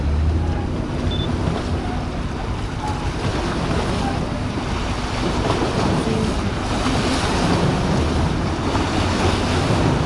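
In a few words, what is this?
wind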